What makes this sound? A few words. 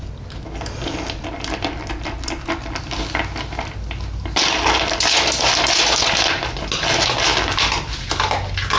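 dog food bowl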